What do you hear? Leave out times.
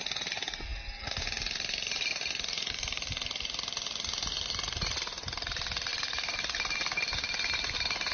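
Jackhammer pounding in a fast, continuous stream of impacts while breaking up rocky ground.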